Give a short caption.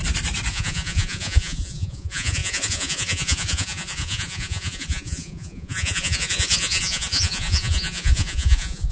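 Hand drill friction fire: a wooden spindle spun fast between the palms, grinding into a wooden fireboard with a rubbing hiss.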